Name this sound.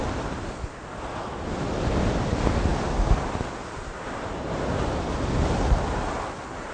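tuning fork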